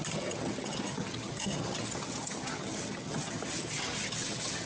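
Scattered small knocks, clicks and rustling from people moving about in an auditorium, the sharpest knock a little over one and a half seconds in, over a faint steady hum.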